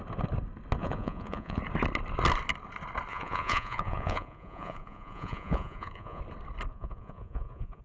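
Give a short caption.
Loud rustling, crackling and scraping as brush and twigs rub against the handheld camera and clothing while pushing through thick undergrowth.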